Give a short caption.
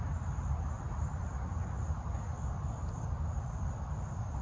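Natural pond-side ambience: a steady high-pitched insect drone, with a bird giving short, falling chirps several times, over a low rumble.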